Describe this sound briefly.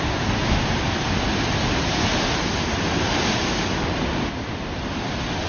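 Ocean surf breaking against a rocky shoreline: a continuous rush of water with several louder surges as waves hit the rocks and throw up spray.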